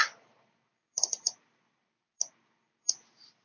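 Computer mouse clicking: a quick run of three clicks, then two single clicks about a second apart, selecting text in the editor.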